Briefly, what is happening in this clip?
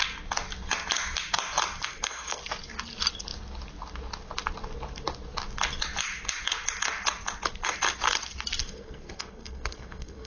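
Rabbit biting and chewing a hard, heart-shaped biscuit held to its mouth, picked up close: quick, crisp crunching that comes in several bouts, with softer chewing between them.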